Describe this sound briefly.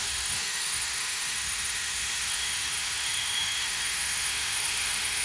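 Cordless drill spinning a rubber eraser wheel against an RV's fiberglass front mask, stripping the old 3M mask coating off the paint: a steady whirring grind that swells and eases as it is worked.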